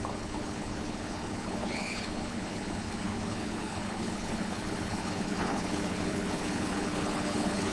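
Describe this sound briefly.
Four Yamaha 300 four-stroke outboards idling together, a steady drone with several engine tones, as the boat moves slowly.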